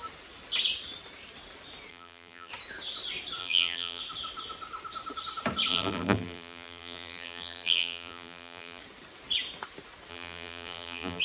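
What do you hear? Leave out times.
Several jungle birds chirping and calling in short, repeated phrases.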